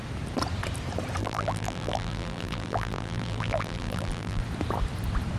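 Koi feeding on floating pellets at the pond surface, their mouths making irregular pops and gulps at the water, starting about half a second in.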